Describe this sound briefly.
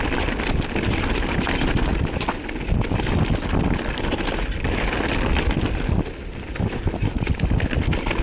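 Mountain bike descending a rocky dirt trail: knobby tyres rumbling and crunching over loose stones, with the bike's frame and suspension rattling in a dense, irregular clatter.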